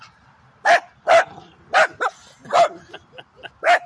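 Small dog barking in sharp, loud single barks, about six in four seconds, with a few quicker, fainter yaps in between near the end: warning barks at a stranger.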